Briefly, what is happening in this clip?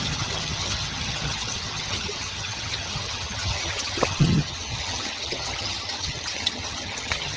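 Shallow stream running and rippling over stones.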